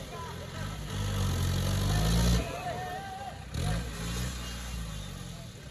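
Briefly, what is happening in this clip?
A 4x4 jeep's engine revving hard again and again, its pitch climbing and dropping as it works up a muddy slope.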